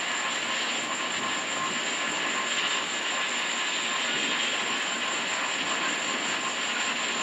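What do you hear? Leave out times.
Steady hiss of heavy rain during a thunderstorm.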